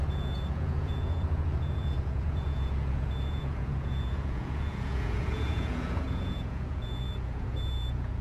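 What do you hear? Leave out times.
Motorhome engine running under load on a steep uphill climb, heard from inside the cab as a loud low rumble.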